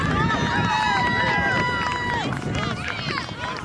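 Sideline spectators shouting and cheering, many voices at once, with one voice holding a long yell for about two seconds in the first half.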